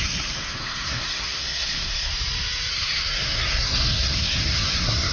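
Zip line trolley pulleys running along the steel cable: a thin whine that rises slowly in pitch as the rider picks up speed, under heavy wind noise buffeting the microphone.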